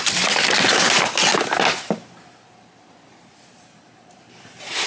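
A kraft-paper blind bag being opened by hand: the paper crinkles and rustles with sharp crackles for about two seconds, then goes nearly silent, with a faint rustle near the end.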